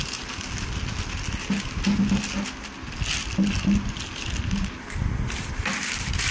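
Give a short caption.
Thin plastic packaging crinkling and rustling in irregular handfuls as a backpack is pulled out of a courier poly mailer and its clear plastic bag, with dull handling bumps underneath.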